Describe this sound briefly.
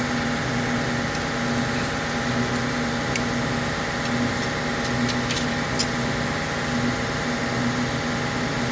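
A steady motor hum, with a few sharp metallic clicks from a socket wrench working the engine's crankcase bolts.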